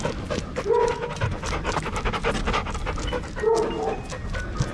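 A dog panting hard on a walk, one short breath after another, with two brief higher sounds about a second in and near four seconds in.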